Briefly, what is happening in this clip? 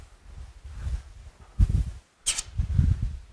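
Chalkboard being wet-erased by hand: dull bumps and rubbing as the board is wiped.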